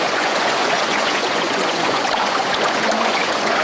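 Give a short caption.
Shallow river water rushing and splashing around people wading and ducking under the surface, with many small splashes and ticks.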